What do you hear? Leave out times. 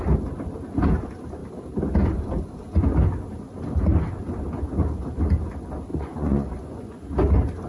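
Beko WDR7543121S washer-dryer drum tumbling a wash load.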